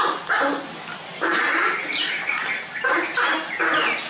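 Baby macaque giving a run of short, squeaky cries, several of them falling in pitch.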